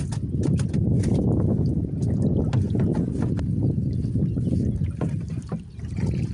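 Steady low rumble of wind on the microphone over open water, with scattered light knocks and rustles from a fishing net being handled and paid out over the side of a small boat.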